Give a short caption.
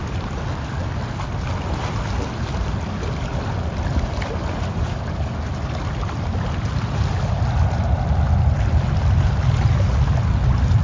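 Jet airliner on landing approach moving away.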